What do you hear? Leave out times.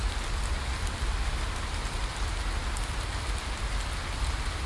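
Steady heavy rain falling on forest leaves, an even hiss with a low rumble underneath and scattered small drop ticks.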